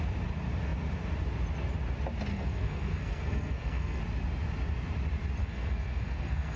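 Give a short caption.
Diesel engines of a Hitachi excavator and a Komatsu 380 wheel loader working, a loud, steady low rumble with the engine note swelling a couple of times.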